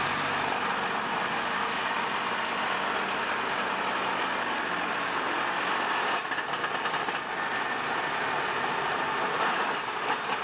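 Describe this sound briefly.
Road-rail excavator's engine and its hydraulic track-tamping head running steadily in the ballast, a loud, dense machine noise.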